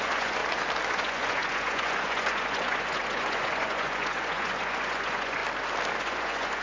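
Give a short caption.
Audience applauding steadily.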